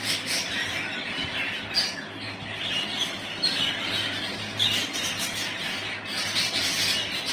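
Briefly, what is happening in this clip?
A group of caged budgerigars chattering: a continuous, busy mix of warbling chirps and squawks.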